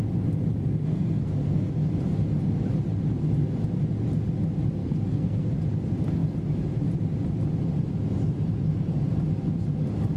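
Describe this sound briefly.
Steady cabin roar inside a Boeing 777-300ER on approach, heard from a window seat behind the wing: the low rumble of the GE90 engines and the rush of air over the fuselage, with a faint steady hum running through it.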